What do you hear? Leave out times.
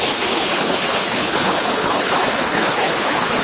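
Steady, unbroken rushing of water.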